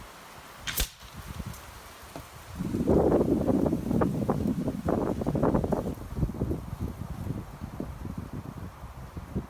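A single sharp crack about half a second in: a .30 air rifle pellet striking the paper target on its cardboard backing. From about two and a half seconds in, gusting wind buffets the microphone for several seconds, rising and falling.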